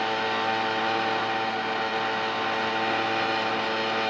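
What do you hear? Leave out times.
Somfy motorised venetian blind's tubular motor raising the blind.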